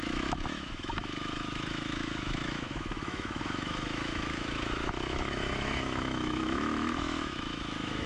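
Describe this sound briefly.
KTM 250 XC-F single-cylinder four-stroke dirt bike engine running under load on a trail ride, the revs rising and falling as the throttle is worked. A few sharp knocks from the bike striking the ground.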